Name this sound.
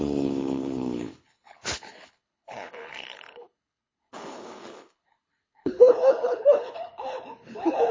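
fart sound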